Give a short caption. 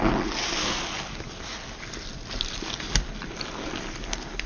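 Water poured and trickling onto kitchen sponges in a plastic tub.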